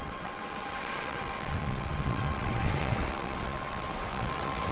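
Boeing 787-9 airliner's GEnx jet engines at takeoff thrust during the takeoff roll: a steady rumbling roar with a thin, steady high whine.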